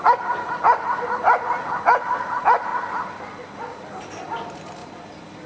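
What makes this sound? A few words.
dog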